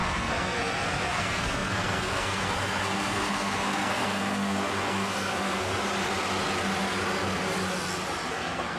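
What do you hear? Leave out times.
Engines of a pack of Ministox stock cars (Minis) running together around the track, a loud, steady mixed engine noise.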